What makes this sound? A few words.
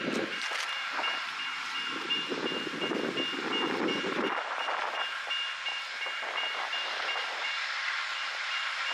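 train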